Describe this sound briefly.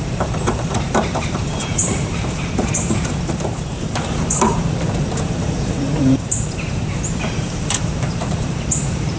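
Screwdriver and hand work on plastic and metal parts.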